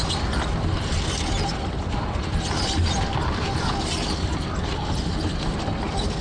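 Wind rumble on a bike-mounted action camera, with rattling and light creaking from a fixed-gear bicycle and its camera mount as the tyres roll over boardwalk deck boards; one sharper knock about two and a half seconds in.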